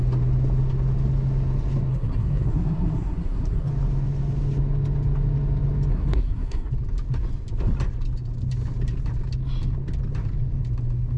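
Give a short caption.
2007 Toyota FJ Cruiser's 4.0-litre V6 engine and tyres on a dirt and gravel track, heard from inside the cab while driving.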